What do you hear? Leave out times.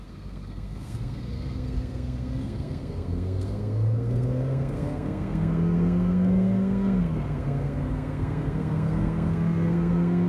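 Stage 2 tuned VW Polo 1.2 TSI's turbocharged four-cylinder petrol engine, heard from inside the cabin, accelerating hard from a standstill. The engine note climbs.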